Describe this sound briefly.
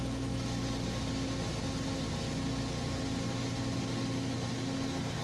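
Steady machine-shop drone: a constant mechanical hum with several steady low tones under a broad hiss, like powered industrial equipment with pumps and fans running.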